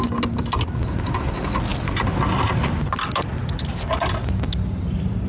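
Light metallic clicks and taps as a Torx bolt is turned in by hand with a small driver into the chrome docking hardware on a Harley-Davidson, the tool clinking against the bolt and bracket at irregular intervals, over a low background rumble.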